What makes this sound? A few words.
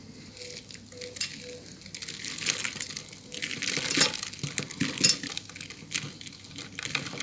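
soap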